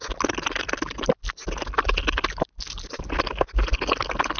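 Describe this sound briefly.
Close-miked eating sounds of burgers and fried chicken played back at several times normal speed: a fast, continuous stream of chewing, crunching and wet mouth noises.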